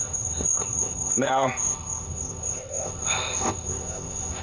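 Crickets chirping in a steady high-pitched pulse, about four chirps a second.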